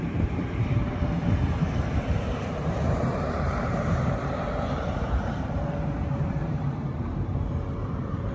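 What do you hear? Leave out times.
A modern articulated commuter passenger train passing by on the track.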